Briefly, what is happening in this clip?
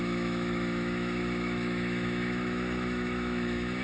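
Yamaha snowmobile engine running under way, heard from the rider's seat. The engine speed drops and picks up again several times.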